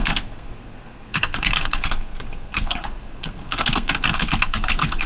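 Computer keyboard typing: quick runs of keystrokes in three or four bursts, with short pauses between them.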